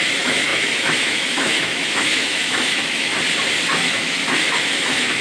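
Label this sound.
treadmill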